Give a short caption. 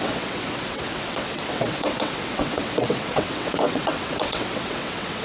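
Scattered clicks of small push buttons being pressed on a Tapuino tape emulator, stepping through its menu.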